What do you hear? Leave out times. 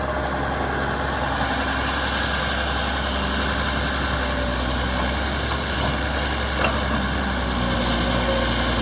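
Kobelco SK200 hydraulic excavator's diesel engine running steadily as it works, digging and swinging.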